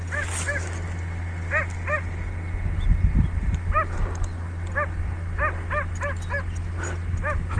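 A dog barking over and over, faint short yaps in quick runs of two or three. A brief low rumble about two and a half seconds in.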